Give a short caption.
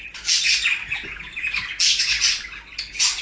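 Budgerigars chirping and chattering.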